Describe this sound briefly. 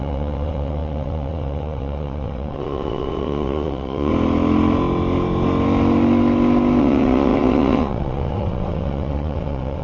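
Husqvarna Norden 901's parallel-twin engine and exhaust while riding at speed.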